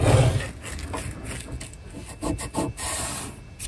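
Hobby knife drawn along a steel rule, scoring through a thin sheet of wood veneer in a short scraping cut at the start. Then faint rubs and light taps as the cut veneer piece is handled and laid against the cabinet.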